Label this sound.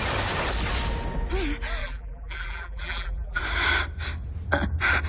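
breathing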